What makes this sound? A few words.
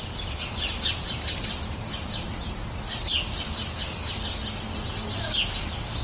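songbird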